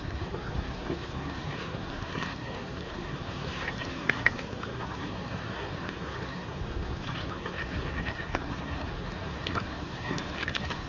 Freixiosa, Portugal
Freixiosa, Miranda do Douro, Portugal. Mapa Sonoro do Rio Douro Douro River Sound Map
19 February 2014, ~08:00